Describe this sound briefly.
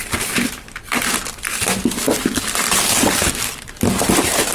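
Plastic courier mailer bag crinkling and rustling as it is handled and slit open with a utility knife.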